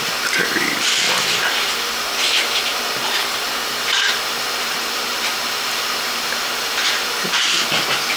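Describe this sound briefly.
Steady background hiss with faint mumbling and a few short breathy noises.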